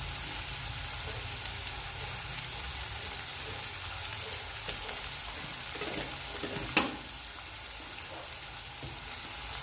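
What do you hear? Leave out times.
Small whole fish and prawns frying in hot oil in a metal kadai, a steady sizzle.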